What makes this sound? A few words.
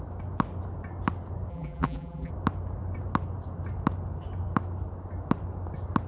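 tennis ball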